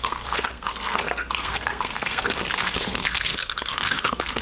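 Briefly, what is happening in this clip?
Golden retriever chewing and biting raw meat, a dense, continuous run of wet crunching and smacking clicks, with licking at the wooden plate it eats from.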